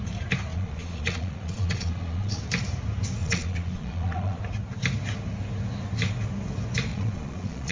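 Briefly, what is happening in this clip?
Kitchen knife slicing small green vegetables on a wooden cutting board.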